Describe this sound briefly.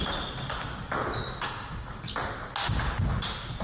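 Table tennis ball clicking off bats and bouncing on the table in a long rally.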